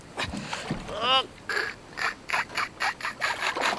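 Fishing reel clicking in a quick, even run of about four or five clicks a second while a hooked bass pulls against the line, after a short voiced exclamation about a second in.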